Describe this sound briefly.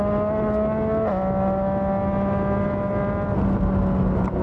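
Yamaha MT-09 inline-three engine running through a Yoshimura R55 slip-on exhaust at steady road speed, its pitch stepping up and down slightly with the throttle.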